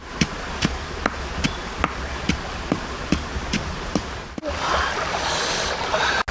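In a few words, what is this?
stream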